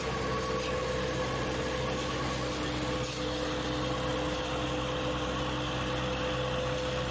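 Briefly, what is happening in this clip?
Tractor-mounted orchard pruner, a vertical bar of spinning circular blades, running steadily and cutting through the branches and leaves of fruit trees, over the tractor's engine.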